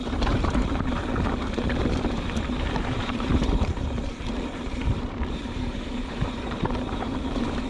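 Mountain bike riding down rough, loose rocky single track: wind rushing over the microphone, with tyres crunching over rock and the bike rattling in many small knocks, under a steady faint hum.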